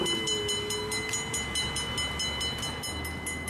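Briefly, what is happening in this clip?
Railroad crossing warning bell ringing rapidly and without pause while the signals are activated with no train present: the crossing is malfunctioning.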